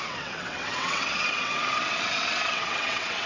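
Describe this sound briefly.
Electric angle grinder fitted with a wool buffing pad, running at speed with a steady high whine as it buffs a painted car body panel.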